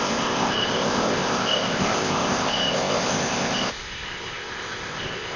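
Waterfall rushing, a steady loud roar of falling water, cutting suddenly about three and a half seconds in to the quieter, softer rush of a shallow rocky stream. A thin high note repeats about once a second through it.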